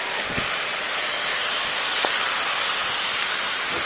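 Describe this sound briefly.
Steady hiss of rain and wet road noise heard from inside a vehicle.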